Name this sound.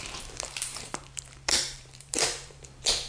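slime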